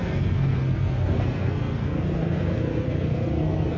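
Motor vehicle engine running steadily with a low hum, over the noise of road traffic.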